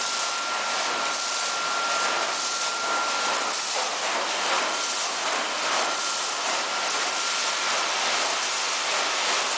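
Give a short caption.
TEPO-AUTO TP-1201 tunnel car wash running: water jets spraying and a rotating nylon brush scrubbing a car, a steady hissing rush. A thin high whine comes and goes over it several times.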